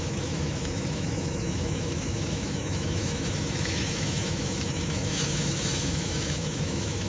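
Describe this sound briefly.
Lamb leg steaks searing in hot oil in a stainless-steel frying pan over a gas flame: a steady sizzle over an even, unbroken drone.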